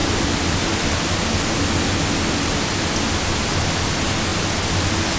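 Steady hiss from the recording's own noise floor, with a faint high-pitched whine running through it; no distinct sound stands out.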